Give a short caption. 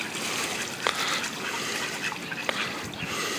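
Mallard pond: steady trickling water with small splashes and clicks as ducks move on the surface.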